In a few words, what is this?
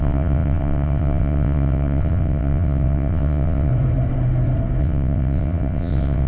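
traffic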